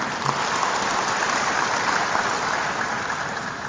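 Audience applause: an even, steady clapping that thins slightly near the end.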